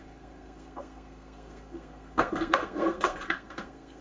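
Metal clicking and clattering as a 600 mm lens's long foot is fitted into an Arca-Swiss clamp on a frying-pan ground pod: one click at the start, then a quick run of knocks and clicks over the last second and a half.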